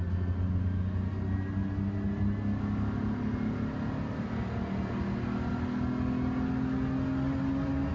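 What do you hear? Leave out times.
BMW E36 328i race car's straight-six engine heard from inside the cabin, pulling hard through the gears. Its pitch climbs steadily and drops back at each upshift.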